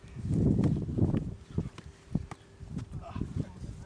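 Football being juggled close to a boom microphone: a run of short, irregular thuds as the ball is knocked up off the knee and foot.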